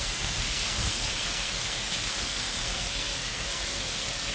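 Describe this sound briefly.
Steady outdoor hiss of wind and rustling leaves, with low wind buffeting on the microphone.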